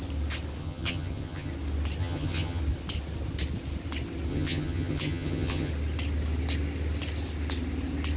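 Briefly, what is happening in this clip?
Steady low rumble of wind buffeting a phone's microphone outdoors, with frequent faint crackling clicks.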